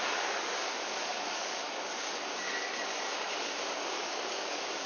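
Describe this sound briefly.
Arc welding on a steel beam fitting, a steady noisy sizzle, over continuous steel-shop machinery noise with faint steady whining tones.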